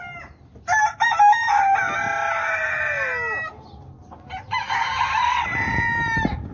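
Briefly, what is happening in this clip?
Loud bird calls.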